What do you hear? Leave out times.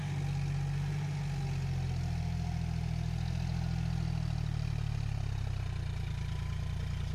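John Deere farm tractor's diesel engine running under load as the tractor churns through deep mud and water in a flooded paddy field.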